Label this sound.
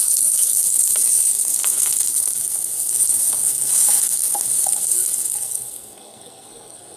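sizzle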